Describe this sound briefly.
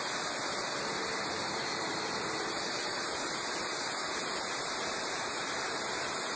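Supercharged inboard boat engine with a roots-type blower running hard at speed, under a loud rush of water and wind.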